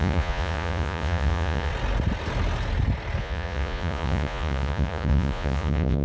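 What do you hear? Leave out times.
Wind buffeting the microphone in irregular low gusts.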